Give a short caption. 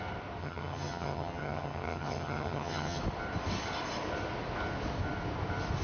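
Diesel-hauled freight train at a station: low knocking and engine rumble.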